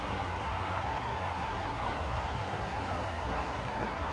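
Steady rumble of traffic passing over an elevated concrete bridge overhead.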